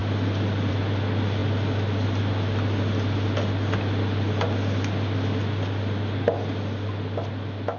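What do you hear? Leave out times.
Water running out through the open drain valve of a FRIMA VarioCookingCenter's metal cooking pan, over a steady low hum.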